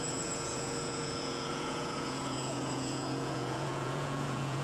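Heavy diesel truck engine, from a fuel tanker truck on a steep hairpin climb, running steadily under load: a loud, constant low drone that rises a little in pitch partway through.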